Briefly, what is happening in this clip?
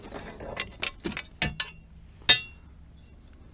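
A string of sharp knocks and clinks as a freshly caught smallmouth bass is handled on a kayak to be measured.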